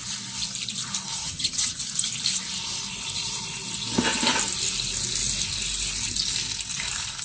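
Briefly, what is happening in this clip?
Water running onto mung bean sprouts in a pot.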